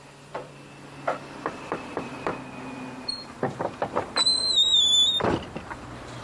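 A run of sharp clicks and knocks, then a door creaking open with a high, wavering hinge squeal lasting about a second, cut off by a loud thud.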